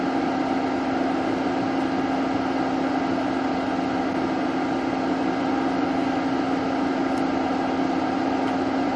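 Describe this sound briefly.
Steady hum of a small electric fan.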